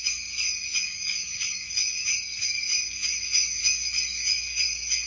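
Sleigh bells shaken alone in a steady rhythm, about three shakes a second, as the opening of a Christmas hip-hop track.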